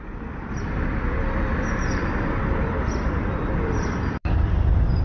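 Outdoor ambience: small birds chirping now and then over a steady background hiss. A sudden cut about four and a half seconds in brings a stronger low rumble.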